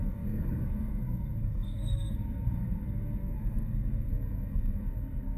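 Motor vehicle engine running close by: a steady low rumble.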